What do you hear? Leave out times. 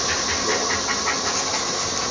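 American Bulldog puppies panting quickly and shuffling about, faint under a steady hiss.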